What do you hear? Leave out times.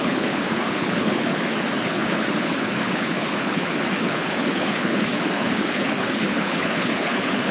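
Niagara River rapids: a steady, unbroken rush of white water.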